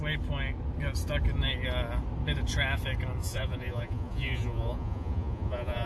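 Steady road and engine rumble inside the cab of a moving Ram Rebel pickup, under a man's talking.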